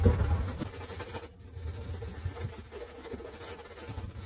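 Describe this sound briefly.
A gloved hand scrubbing the grimy interior walls of an oven, giving irregular scratchy rubbing strokes.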